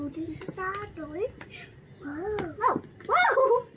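Young children talking in short bursts of speech, loudest a little after three seconds in.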